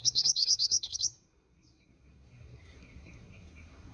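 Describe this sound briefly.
Scarlet minivet (mantenan) singing.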